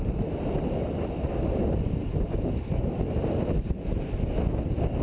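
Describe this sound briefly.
Wind rushing over the microphone and tyre noise from a road bike riding at about 19–20 mph: a loud, steady rush heaviest in the low end.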